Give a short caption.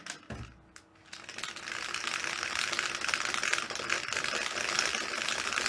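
Dice rattling inside a clear plastic dice dome as it is shaken: a few separate knocks.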